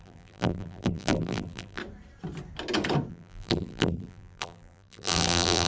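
Plastic taillight housing handled and pushed into place on a pickup, a run of sharp clicks and knocks. About four and a half seconds in, a cordless electric ratchet starts running steadily, driving the housing's mounting bolt; it stops for an instant near the end and runs on.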